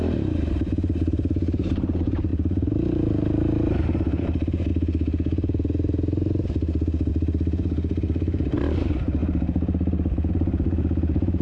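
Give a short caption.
Sport ATV engine running as the quad is ridden over rough grass.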